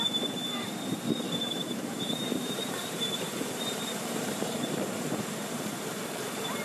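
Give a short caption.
Miniature railway train running over its track: a steady rumble of wheels on rail, with the wheels squealing on and off as the train takes the curves.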